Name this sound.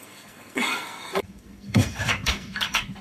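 pet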